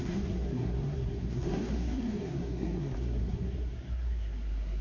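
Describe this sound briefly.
2014 Camaro SS's 6.2-litre L99 V8 idling steadily.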